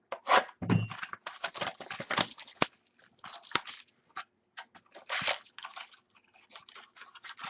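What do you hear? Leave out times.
Clear plastic wrapping on a sealed pack of baseball cards crinkling and tearing as it is pulled open by hand, in irregular bursts of rustling with a few sharp clicks.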